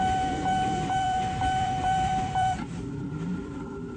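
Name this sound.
level crossing bell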